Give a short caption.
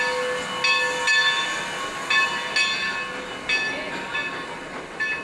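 Steam locomotive's bell being rung as the engine passes close by.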